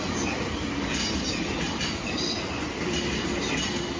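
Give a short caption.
JR East 651 series electric train rolling past on the adjacent track: a steady rumble with many sharp clicks as its wheels pass over rail joints and points.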